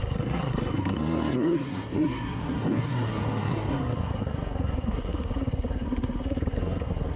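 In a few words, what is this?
dirt bike engine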